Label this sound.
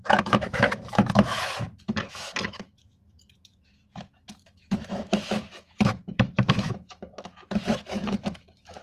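plastic cups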